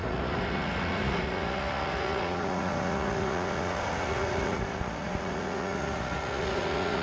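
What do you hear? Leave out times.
Pterodactyl Ascender II ultralight's engine and propeller running steadily in cruise flight, heard from on board. The drone holds an even pitch, with a slow regular pulsing in its lower tones.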